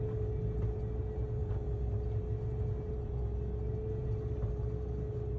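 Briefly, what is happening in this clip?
Earth-moving machine's engine running steadily under load, heard from the operator's cab: a loud, deep rumble with a constant high whine over it.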